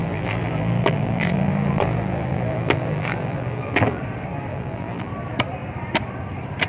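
A large, heavy knife chopping into the husk of a young green coconut: about a dozen sharp strikes at an uneven pace, the loudest about two seconds in. A low steady rumble sits underneath through the first half.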